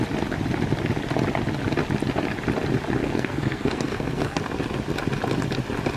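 Hot water trickling into a filter coffee to steep, a steady fine crackling and bubbling.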